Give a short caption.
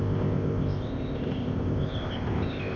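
Harbour ambience: a steady low engine hum from fishing boats.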